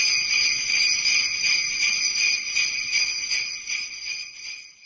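Sleigh bells shaken in a steady rhythm, about two to three shakes a second, fading away and stopping near the end.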